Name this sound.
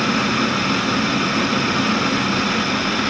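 lathe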